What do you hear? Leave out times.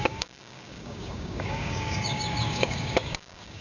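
Small electric motor of an airsoft RC tank gun whining steadily in three stretches, with about eight sharp cracks of 6 mm paint rounds firing and striking a wooden crate.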